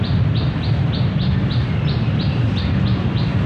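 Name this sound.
bird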